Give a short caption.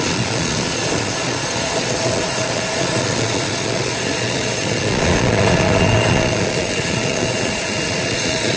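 Bombardier CRJ900 regional jet's rear-mounted GE CF34 turbofans running at ground idle, a steady jet whine over a rushing noise.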